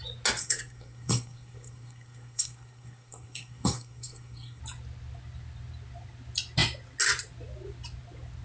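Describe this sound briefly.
Close-up chewing and lip smacking of someone eating fried fish and rice by hand: a string of small wet clicks at uneven intervals.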